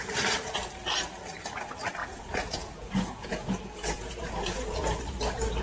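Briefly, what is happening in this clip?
Preás (wild cavies) nibbling and moving among leaves and vegetable scraps: faint, scattered crunching clicks and leaf rustles, with a few sharper clicks.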